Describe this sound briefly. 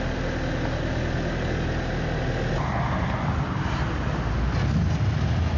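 Outdoor ambience dominated by a steady engine hum and traffic noise.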